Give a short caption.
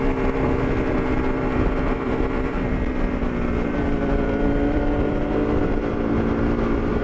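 Sport motorcycle engine running at cruising speed under a steady rush of wind noise.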